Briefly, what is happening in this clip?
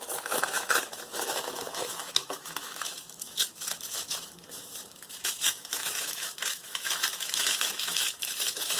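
Wax paper and tissue paper crinkling and crackling in an irregular run as they are peeled off a glued piece of fabric.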